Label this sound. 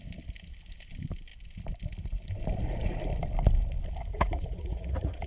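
water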